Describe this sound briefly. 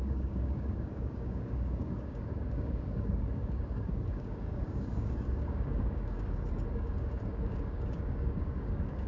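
Steady low road and engine rumble of a car cruising on a highway, heard from inside its cabin.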